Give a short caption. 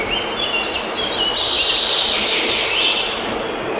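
Several small birds chirping and singing without a break.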